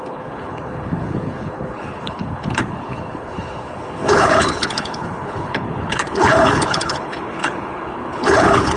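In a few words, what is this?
snowmobile engine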